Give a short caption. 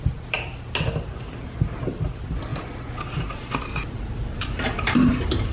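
Handling noise from fitting a replacement welder cooling fan: scattered clicks, taps and clatter of metal and plastic as crimped spade connectors are pulled off and pushed onto wires and the fan is set against the welder's sheet-metal case.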